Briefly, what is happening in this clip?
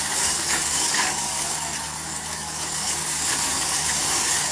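Compact GiANT loader's engine running steadily while the hedge-trimming head on its boom cuts through a hedge, a dense high hiss over the engine's low drone.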